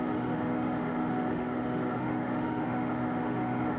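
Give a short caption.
Steady drone of a light aircraft's piston engine and propeller heard from inside the cabin in flight, the engine running at about 2470 rpm, with airflow noise over it.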